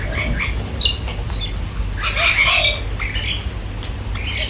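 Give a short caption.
Rainbow lorikeets and corellas at a feeding table calling: short, sharp screeches scattered throughout.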